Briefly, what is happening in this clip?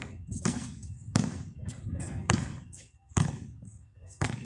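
A basketball being dribbled on a concrete court.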